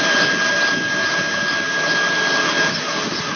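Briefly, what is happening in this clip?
Intermeshing-rotor helicopter running on the ground with its rotors turning: a steady turbine whine over a rushing noise.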